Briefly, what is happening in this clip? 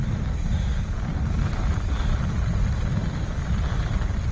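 Wind buffeting the microphone on a fast mountain bike ride, a steady low rumble, with scattered clicks and rattles from the bike and tyres running over rough dirt trail.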